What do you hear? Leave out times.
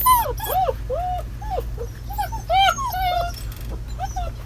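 Six-week-old German Shepherd puppies whimpering and yipping in many short, high, arching cries in quick succession.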